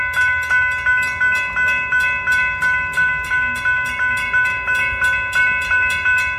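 Railroad crossing warning bell ringing at an even pace, about three strikes a second, as the crossing gates lower for an approaching train.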